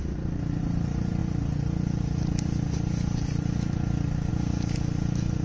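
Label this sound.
engine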